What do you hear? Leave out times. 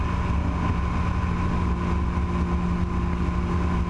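Rotax 912 flat-four engine of a P&M Quantum flexwing microlight trike running steadily at climb power just after take-off, a constant drone with wind rushing over the microphone.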